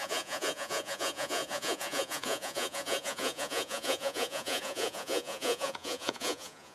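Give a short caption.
Red-handled folding hand saw cutting through a green, mossy branch with quick back-and-forth strokes.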